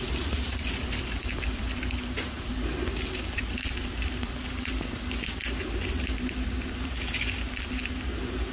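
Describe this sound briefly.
Budgie husking spray millet seeds with its beak: faint, irregular little clicks and cracks, a few of them sharper.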